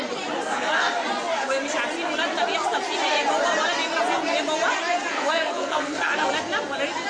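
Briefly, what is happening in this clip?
A crowd talking over one another, a continuous babble of many voices in a large room.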